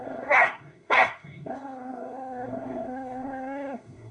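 Angry Chihuahua growling, breaking into two sharp barks about half a second apart, then holding a long steady growl for over two seconds.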